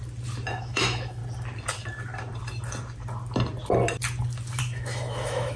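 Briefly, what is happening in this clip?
Eating by hand: chewing, and fingers mixing and scooping rice with daal on a plate, with a few sharp clinks of plates and a glass bowl.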